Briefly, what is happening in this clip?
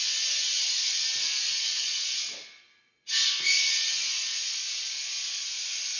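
Compressed air hissing from the propane-tank pressure pot in two long bursts.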